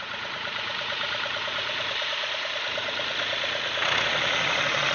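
A Fiat Someca 540S tractor's diesel engine idling steadily with a regular pulse. It fades in at the start and gets louder about four seconds in.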